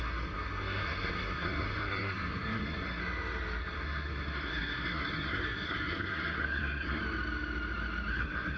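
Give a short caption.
Motorcycle engine under way.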